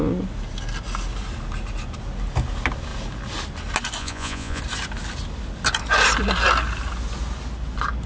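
Plastic drink-cup lid and drinking straw being handled: scattered clicks and scrapes, with a longer scraping burst about five and a half seconds in as the straw goes through the lid.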